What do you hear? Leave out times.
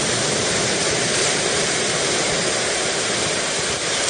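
Large storm waves on Lake Superior breaking and surging onto the shore in a continuous wash of surf, with gale-force wind buffeting the microphone.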